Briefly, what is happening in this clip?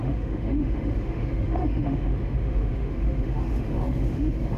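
Steady road and engine rumble inside a moving car's cabin, with muffled talk from the car radio underneath.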